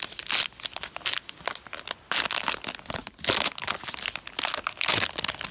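Foil wrapper of a trading-card hanger pack crinkling and tearing as it is opened by hand: a dense, irregular run of sharp crackles and rips.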